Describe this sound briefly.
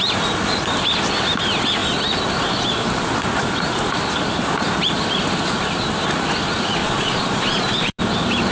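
Many small birds chirping and twittering over a steady outdoor background hiss.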